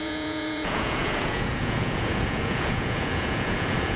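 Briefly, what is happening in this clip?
Bixler 3 RC plane's electric motor and pusher propeller whining steadily over wind rush, heard from a camera on the plane.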